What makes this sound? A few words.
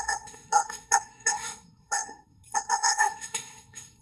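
rubber chicken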